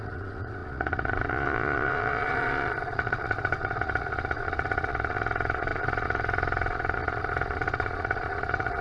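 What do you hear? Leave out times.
Zeda 80 two-stroke motorized-bicycle engine with a Thunder muffler, running as the bike rides along.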